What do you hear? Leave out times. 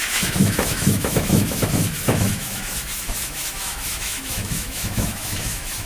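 A hand rubs wet paste over the painted metal bonnet of a Maruti Gypsy, an irregular scrubbing, wiping sound.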